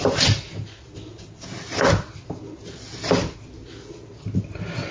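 A kitchen knife slices through raw pumpkin and knocks on a wooden cutting board: three clear cuts about one and a half seconds apart, with a fainter one near the end.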